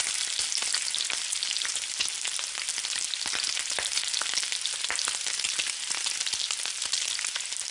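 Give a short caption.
Bacon frying in a pan: a steady hiss with frequent sharp, irregular pops and crackles of spitting fat.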